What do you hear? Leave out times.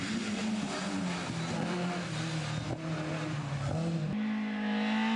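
Škoda Felicia rally car's engine revving hard, its pitch climbing through each gear and dropping at the changes and lifts as the car passes. The sound cuts from one pass to the next.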